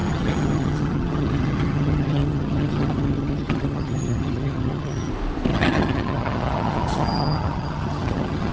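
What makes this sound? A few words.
road traffic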